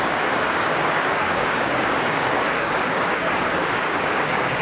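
Audience applauding, an even clatter of many hands that follows a punchline.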